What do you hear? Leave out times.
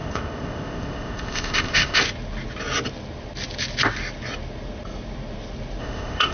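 Kitchen knife cutting through a bunch of enoki mushrooms onto a bamboo cutting board: a few sharp knocks at uneven intervals.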